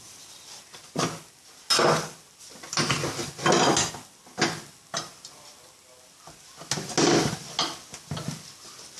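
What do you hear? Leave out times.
Irregular metal clanks and knocks, a dozen or so, some ringing briefly, as a tool and metal parts are handled against a washing machine's transmission.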